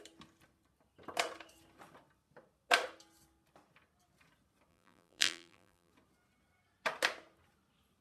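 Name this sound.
kitchen utensils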